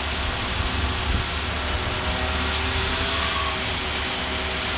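Linde hydrostatic-drive forklift's engine running steadily at low engine speed while the truck climbs a step, quiet despite the load of the climb.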